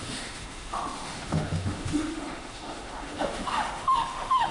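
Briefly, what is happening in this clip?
Puppies whimpering and yipping in play.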